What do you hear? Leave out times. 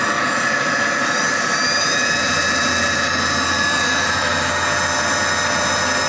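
Hardinge HLVH toolroom lathe running with no cut, giving a steady high whine made of several tones, with slight shifts in pitch now and then.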